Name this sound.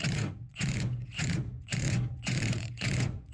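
impact wrench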